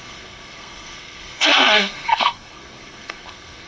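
Newborn baby giving a short raspy fussing grunt about one and a half seconds in, followed by a couple of fainter ones, while sucking on a finger: the fussing of a hungry infant.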